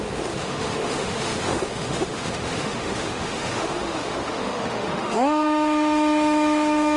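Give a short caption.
Swift II RC flying wing's motor and propeller, heard from a camera on the wing.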